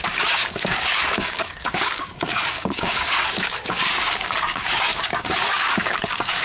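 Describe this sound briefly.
A hand squeezing and turning raw chicken pieces in a wet spice marinade inside a metal pot.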